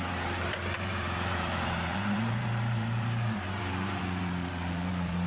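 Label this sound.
car engine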